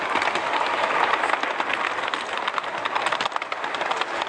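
Garden-scale model train running along its track, heard from a car riding behind the locomotive: a steady hiss of running noise with rapid, irregular wheel clicks and rattles over the rails.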